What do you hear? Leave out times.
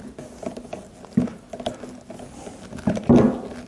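Small screws driven by hand with a screwdriver into the top block of a GM windshield washer pump: faint, irregular light clicks and ticks of the tool and metal screws against the plastic block.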